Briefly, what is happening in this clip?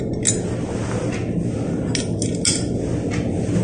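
Metal clicks and clinks of a bicycle crankset, its chainring bolts and a hex key being handled and set down on a wooden tabletop.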